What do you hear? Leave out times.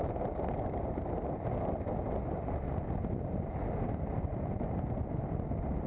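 Steady wind rush buffeting the built-in microphone of a cheap helmet-mounted action camera at road speed, with the 2012 KTM 990 SMT motorcycle's running mixed in underneath.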